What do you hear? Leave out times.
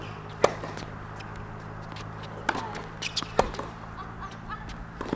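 Tennis ball on a hard court: a dozen or so sharp, irregularly spaced knocks of the ball bouncing and being struck by rackets, over a steady low hum.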